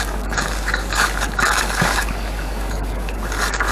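Scissors cutting through a plastic mailer bag in short, irregular snips, with a quieter pause in the second half before more snips near the end.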